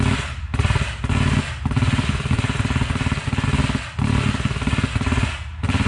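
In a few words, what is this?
pellet gun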